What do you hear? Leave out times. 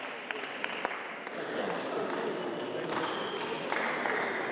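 Table tennis rally: the celluloid ball clicking sharply off rackets and the table in quick succession, over the voices and reverberant noise of a large sports hall.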